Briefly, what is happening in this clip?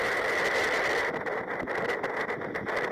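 Steady rushing noise of strong wind and rough, breaking sea around a sea kayak, a constant hiss with no pauses.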